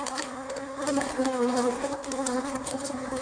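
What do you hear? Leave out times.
A swarm of honey bees buzzing close around the microphone as they fly about their hives: a steady hum, with scattered light ticks over it.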